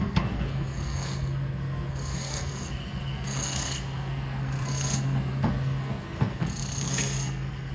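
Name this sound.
footsteps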